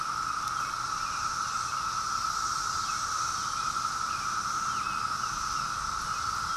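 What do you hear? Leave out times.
Chorus of many cicadas singing together: one steady, unbroken drone.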